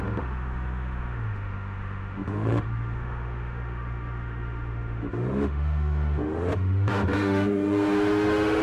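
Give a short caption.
Volkswagen Polo TSI with an aftermarket exhaust and stage 2 remap driving on the road.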